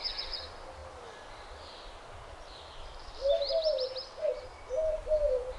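Birds calling: a short, high, rapid chirping trill at the start and again about halfway, and a series of low cooing calls, typical of a dove, through the second half.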